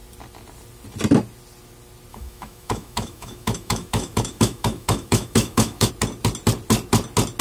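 The end of a steel ring mandrel ramming Petrobond casting sand down into a steel flask: a rapid, even run of dull knocks, about four a second, starting about three seconds in. One single louder knock comes a little before it.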